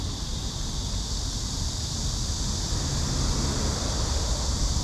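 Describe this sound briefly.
Steady street ambience: traffic on the road and wind on the microphone, with an even high-pitched hiss over a low rumble.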